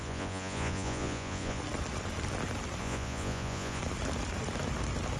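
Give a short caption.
Heavy rain pouring steadily onto paving and umbrellas.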